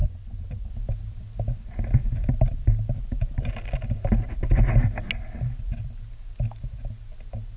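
Water sounds picked up by a submerged camera: a steady low rumble with many small clicks and knocks, and a louder splashing hiss from about three and a half to five and a half seconds in, close to the water's surface.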